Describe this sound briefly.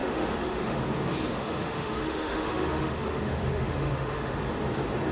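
Homemade gas-fired Stirling engine heater running: the Stirling engine spins the fan, giving a loud, steady mechanical running noise over a low hum.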